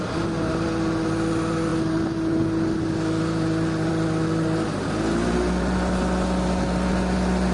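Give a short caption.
Diesel engines of truck-mounted cranes running at raised revs while hoisting a precast concrete bridge girder.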